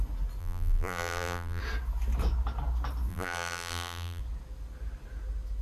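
A weightlifter's forceful breaths while pulling a heavy barbell deadlift: two loud, hard exhales about two seconds apart, and a fainter one near the end.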